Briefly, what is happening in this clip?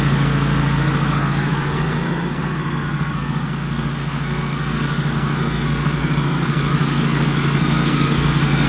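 Wood-Mizer portable band sawmill running under load, its engine driving the band blade through a large pine log in a slab cut.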